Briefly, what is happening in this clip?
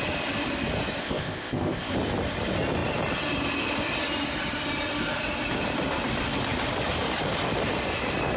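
BNSF double-stack intermodal freight train rolling past: a steady rumble of the well cars with wheels clacking and thin, wavering wheel squeal.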